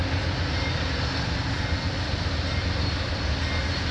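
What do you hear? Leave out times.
Amtrak GE Genesis diesel-electric locomotives of the California Zephyr running, a loud, steady engine sound.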